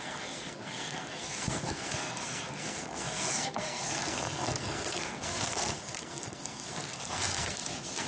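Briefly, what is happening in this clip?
Small hand iron sliding and pressing laminating film onto a foam airplane: irregular crinkling and scraping of the plastic film over the foam, with one sharper click late on.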